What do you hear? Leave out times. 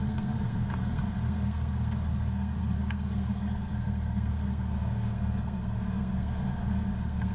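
Engine and propeller of a Comco Ikarus C42B ultralight running at takeoff power, heard from inside the open-sided cockpit through the takeoff roll and climb-out. A steady drone.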